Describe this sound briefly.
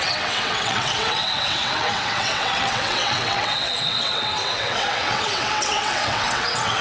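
Live sound of a basketball game in a large gym: a ball dribbling on the hardwood court under indistinct voices from players, benches and spectators, echoing in the hall, with short high squeaks now and then.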